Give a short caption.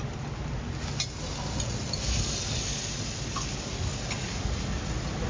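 Steel tongs and a metal spatula clinking and scraping as griddle-fried roti prata is lifted and packed.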